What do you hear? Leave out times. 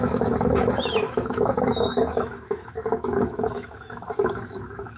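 Water poured from a plastic bottle through a collapsible funnel into a plastic spray bottle.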